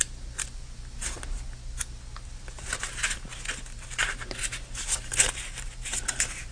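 Pages of a small paperback guidebook being leafed through by hand: a string of quick, soft paper flicks and rustles as the pages are turned in search of an entry.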